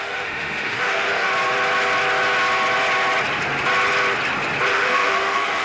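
Canadian Pacific steam locomotive 1201's whistle sounding a chord of several notes in separate blasts, short, long, short and then long again, over the steady noise of the passing train.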